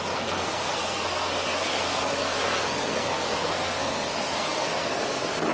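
Steady rushing of storm wind and surf. Near the end a strong gust starts buffeting the microphone, much louder and rougher.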